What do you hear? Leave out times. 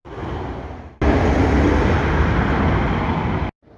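City street traffic noise from a phone microphone, in several short pieces that cut off abruptly and restart at different loudness.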